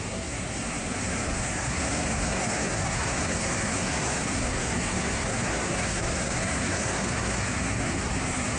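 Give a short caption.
Sea surf breaking and washing over a pebble beach: a continuous rush of waves and foam.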